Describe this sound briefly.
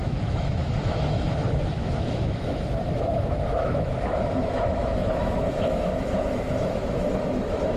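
Class 52 two-cylinder 2-10-0 steam locomotive hauling a passenger train past, with the running noise of locomotive and coaches on the rails.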